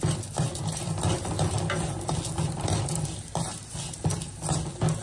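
A spatula stirring and scraping whole spices (coriander seeds, dals, pepper, fenugreek) as they sauté in a little sesame oil in a pan. The spatula knocks against the pan about twice a second over a light sizzle.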